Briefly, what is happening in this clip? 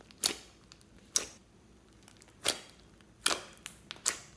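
Hands squeezing and kneading a big batch of glossy slime mixed with floam beads.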